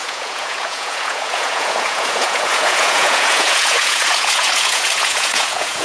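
Water splashing and sloshing at the river's edge, with many small splashes, growing to its loudest a little past halfway and then easing off.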